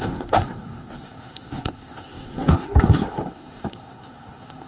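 A door being shut: a few knocks, a sharp latch click about two seconds in, and a heavier thud with a rattle about three seconds in.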